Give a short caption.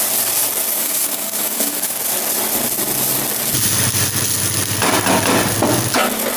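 Spatula scraping and stirring fried rice with vegetables around a nonstick frying pan.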